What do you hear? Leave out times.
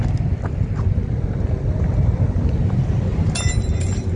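Low, steady rumble of a running motor vehicle engine.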